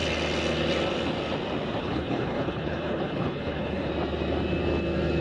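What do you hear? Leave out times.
Challenger 765B tracked tractor's diesel engine running steadily under load while pulling a reversible plough.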